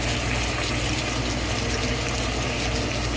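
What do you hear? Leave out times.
Burger patties frying in fat in a nonstick pan on low heat, a steady low sizzle with a couple of small pops.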